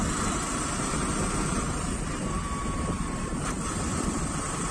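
Small motorcycle riding along a road: the engine runs steadily under a heavy rush of wind on the microphone.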